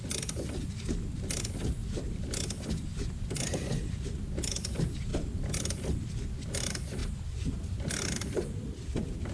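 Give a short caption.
Hand ratchet and socket running in a bolt that has just caught its thread.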